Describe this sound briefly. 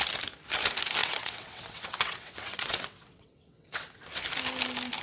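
Thin plastic bag crinkling in irregular bursts as a hand rummages through the crackers inside it.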